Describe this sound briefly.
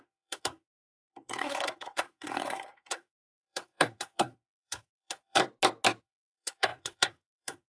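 Small neodymium magnetic balls clicking as strips of them snap onto a larger magnet-ball build: single sharp clicks and quick runs of clicks, with three longer stretches of dense clattering.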